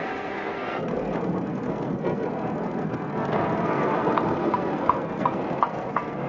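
Street traffic noise, a steady rumble and hiss, with a run of six short, evenly spaced high pips about two-thirds of the way through.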